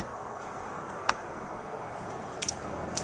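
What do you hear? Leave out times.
Sharp knocks and clinks of bricks being worked loose and handled as a brick chimney is taken down by hand.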